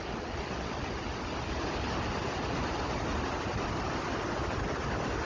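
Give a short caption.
River water rushing over a low concrete weir and small stone cascades, a steady full rushing noise.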